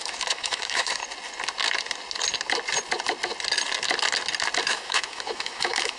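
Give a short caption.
Small plastic parts bag crinkling in the hands as the hub lock's Allen head screws are worked out of it, with light clicks of the screws.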